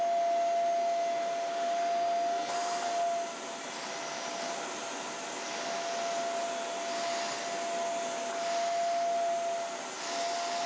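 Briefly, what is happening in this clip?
Vacuum cleaner running steadily with a high whine and a rushing suction noise, its floor nozzle being brushed over a cat's fur; the rushing sound rises and falls as the nozzle moves.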